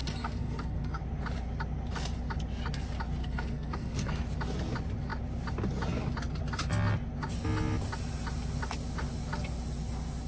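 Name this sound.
engine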